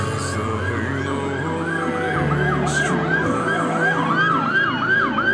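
Police car siren in a rapid yelp, rising and falling about three times a second, heard from inside the cruiser. A slower wailing sweep rises over it around the middle.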